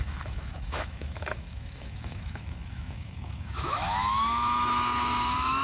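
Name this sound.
RC plane motor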